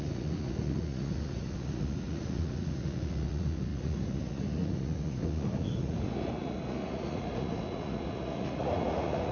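Double-decker commuter train running, heard from inside the carriage: a steady low rumble, with a louder rushing noise coming in near the end.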